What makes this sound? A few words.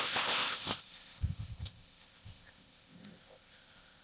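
rustling plants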